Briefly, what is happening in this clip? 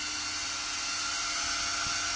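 Dual 12 V high-speed cooling fan on a laser diode module's heatsink running at full speed: a loud, steady high-pitched whine over a strong rush of air.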